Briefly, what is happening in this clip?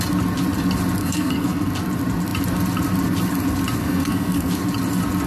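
Small dried anchovies frying in oil in a stainless pot, sizzling steadily with scattered crackles, as a wooden spatula stirs and scrapes them against the metal. A steady hum runs underneath.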